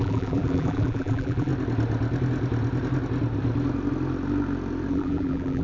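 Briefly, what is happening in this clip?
Motorcycle engine running steadily at low road speed with an even, unbroken hum.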